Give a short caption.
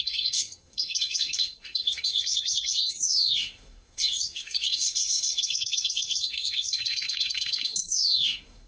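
European goldfinch singing.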